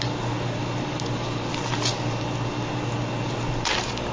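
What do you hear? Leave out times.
Steady hum of bakery kitchen machinery with a few sharp clicks and knocks from eclair shells and piping bags being handled on a wire cooling rack.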